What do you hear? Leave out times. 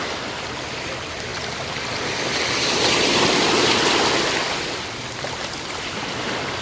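Small sea waves breaking and washing up a sandy beach.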